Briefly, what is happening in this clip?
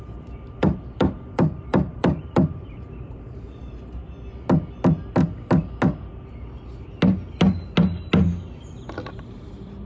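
Claw hammer striking rough barn lumber in quick runs of three to six blows, about five runs in all, while a door is fitted to a wooden hive box.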